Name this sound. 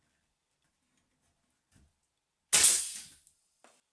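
nail gun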